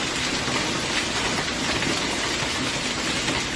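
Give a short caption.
Heavy hail falling on a street: a loud, steady, dense clatter of hailstones hitting the pavement.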